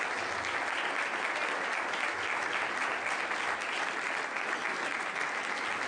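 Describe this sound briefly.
Audience applauding steadily.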